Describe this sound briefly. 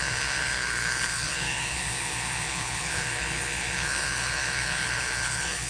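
Wahl Peanut electric clipper running steadily as it trims the hair on a Yorkie's ear, its hum dipping briefly in pitch now and then as the blade meets the hair.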